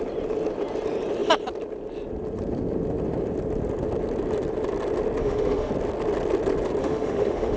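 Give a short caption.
Longboard with orange urethane wheels rolling fast over asphalt: a steady wheel hum mixed with road and wind noise.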